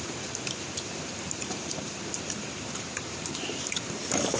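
Light clicks and taps of a metal spoon and leafy greens against a small ceramic bowl of chilli dip, with a short run of louder taps about four seconds in.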